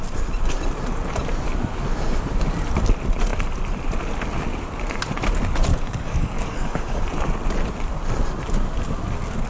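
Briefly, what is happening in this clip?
Mountain bike riding a dirt forest singletrack: steady wind buffeting on the microphone over the tyres' rumble, with frequent short rattles and clicks from the bike over the rough ground.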